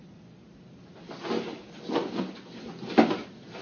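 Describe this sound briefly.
A backpack being rummaged through.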